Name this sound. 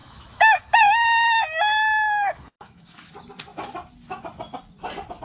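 chicken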